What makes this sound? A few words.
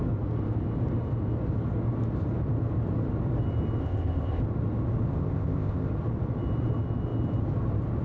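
maglev train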